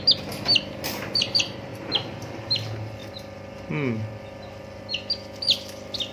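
Serama chicks peeping: a dozen or so short, high-pitched chirps, each dropping in pitch, coming at irregular intervals.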